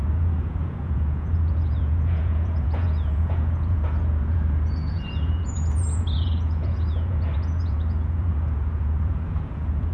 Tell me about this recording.
Recorded at 17:30, Binaural Recording into a Zoom H4n, a sunny-ish day, the beginning of spring. Unedited as i wanted to capture the sound as is without extra processing/editing. I walk through the park everyday to work and think there is a good collage of sounds within and around the park.